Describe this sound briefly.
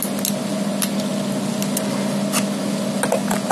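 Small precision screwdriver and fingers clicking and tapping on the metal frame of a laptop palmrest assembly as screws are worked. The clicks are irregular.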